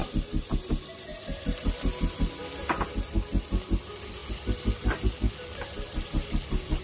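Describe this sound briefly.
Chopped tomato, onion, garlic and ginger sizzling in hot oil in a pan while being stirred, with a few light scrapes of the spatula.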